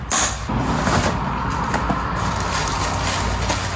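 Bike parts and packaging being handled: a sharp knock about a third of a second in, then steady rustling.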